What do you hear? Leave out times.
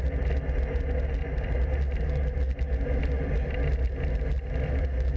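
Steady, loud, deep rumble of wind buffeting and road vibration picked up by a handlebar-mounted camera on a road bike riding along.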